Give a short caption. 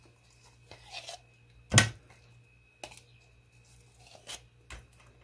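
Metal spoon dropping dollops of sticky peanut butter into a stainless steel mixing bowl: a few scattered soft scrapes and clicks.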